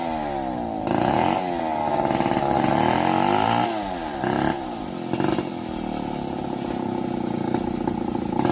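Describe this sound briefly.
Two-stroke chainsaw cutting lengthwise along a squared wooden beam.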